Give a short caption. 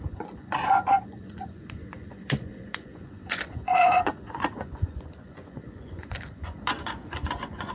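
Scattered light metallic clicks and clinks as the tinplate parts of a Mamod toy traction engine are handled and fitted, the canopy among them.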